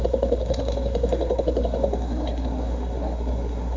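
Chocolate almond milk pouring from its container into a glass blender jar, a rapid, even gurgle that stops about two seconds in.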